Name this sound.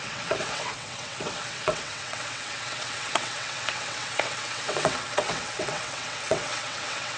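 frying pan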